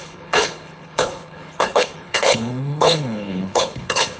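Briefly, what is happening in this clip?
Metal spoon clinking and scraping against a metal wok while stirring fried crickets.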